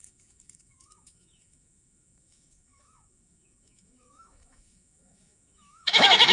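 Mostly very quiet with a few faint short chirps, then near the end a loud bleating farm-animal call starts suddenly, its pitch bending up and down.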